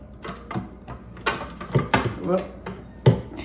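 Clicks and clinks of a KitchenAid stand mixer's metal flat beater being worked off its shaft over the steel mixing bowl, with a louder knock near the end.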